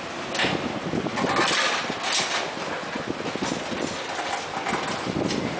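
Freight train cars rolling past close by, a tank car and then a boxcar, with a steady rumble of steel wheels on the rails. A few sharper clacks stand out in the first half.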